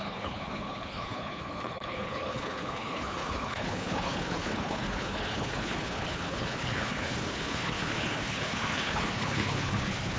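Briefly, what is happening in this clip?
Jet airliner engines: an AirAsia Airbus A320 passes low over the runway on landing.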